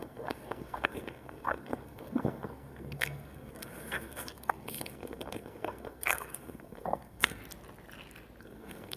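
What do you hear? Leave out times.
Close-miked eating of a slice of pizza topped with fries and cheese: bites and chewing, with many sharp, irregular crunches all the way through.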